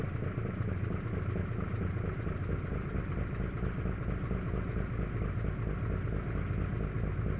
Sound effects > Other mechanisms, engines, machines
250827 110116 PH Ferryboat engine
Ferryboat engine at cruise speed. (Take 2) Recorded between Calapan city and Batangas city (Philippines), in August 2025, with a Zoom H5studio (built-in XY microphones). Fade in/out applied in Audacity.